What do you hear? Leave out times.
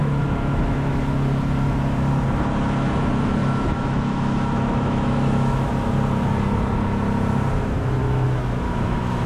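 Motorboat engine running steadily while under way, a loud even hum over the rush of wind and water.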